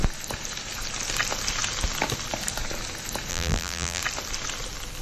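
Steady hiss of falling rain with scattered light drips and ticks. It starts abruptly and cuts off just before the end.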